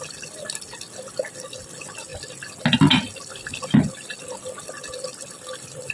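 Chicken gravy simmering in a clay handi, its bubbles popping in a soft, irregular patter. Two louder thumps come about two and a half and three and a half seconds in.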